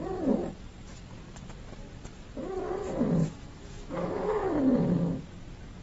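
Persian cat giving three low, drawn-out yowls that fall in pitch, one short and then two longer, during mating.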